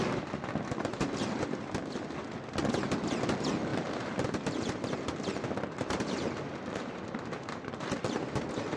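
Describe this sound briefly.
Chinese New Year fireworks going off in large numbers across a city: a dense, unbroken crackle of overlapping bangs and pops, with louder bursts now and then.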